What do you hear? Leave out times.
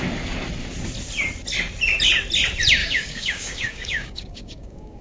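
Birds chirping over farmyard ambience.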